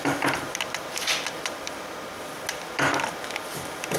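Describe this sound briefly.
A small dog moving about on a concrete floor and a chair, making scattered light clicks and knocks.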